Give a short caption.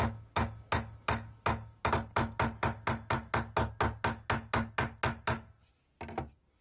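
Hammer tapping a steel riveting tool on a vise anvil to peen over the axle pin of a brass trench lighter's flint wheel.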